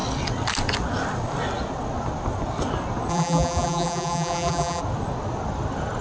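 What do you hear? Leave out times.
Handling noise from fishing tackle over a steady low outdoor background.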